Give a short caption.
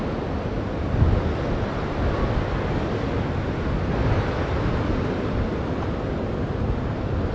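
Surf washing over a rocky shore with wind blowing across the microphone: a steady rushing noise, heavy in the low end.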